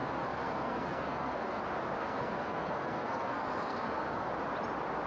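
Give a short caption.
Steady roar of road traffic from a nearby motorway, with faint bird chirps now and then.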